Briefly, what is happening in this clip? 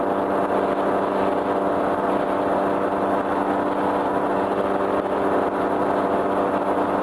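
Tandem paramotor trike's engine and caged propeller running steadily at cruise power in flight, an even unchanging drone with no change in pitch.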